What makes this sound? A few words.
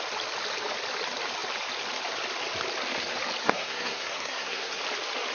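stream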